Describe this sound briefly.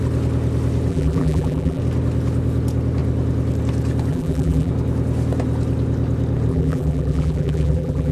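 A tugboat's diesel engine running steadily, its note shifting several times.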